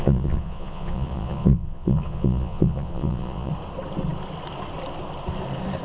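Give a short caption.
Rushing water of small rapids around a canoe as it is poled upstream, with heavy wind rumble on the microphone and a few short knocks.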